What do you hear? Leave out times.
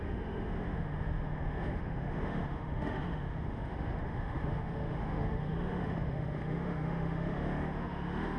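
Honda CRF250X's single-cylinder four-stroke engine revving up and down as the dirt bike is ridden hard over rough pasture.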